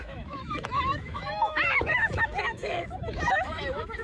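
Several people's voices talking over one another, with no clear words, over a low steady rumble. A single sharp click sounds about a second in.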